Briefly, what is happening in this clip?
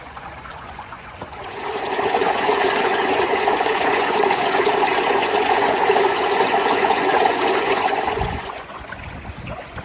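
Shallow, rocky creek babbling steadily over stones.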